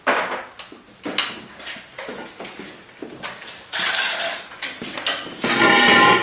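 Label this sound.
power tool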